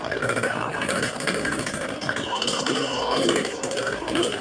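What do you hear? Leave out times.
Maruyama BIGM brush cutter's 26cc two-stroke Mitsubishi TU26 engine idling steadily.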